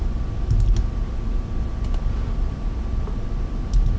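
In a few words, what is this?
computer mouse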